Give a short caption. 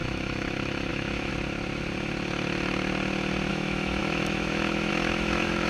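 Yamaha sport quad's engine running at speed.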